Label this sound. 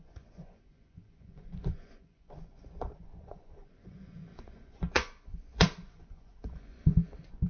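briefcase latch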